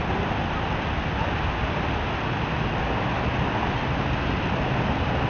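Steady low outdoor rumble with no distinct knocks, scrapes or voices standing out.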